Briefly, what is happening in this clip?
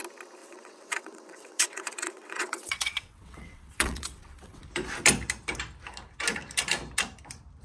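Metal parts clicking, clinking and tapping by hand as a steel clamp holder is screwed onto a cordless beading machine and the machine is clamped to a scaffold tube.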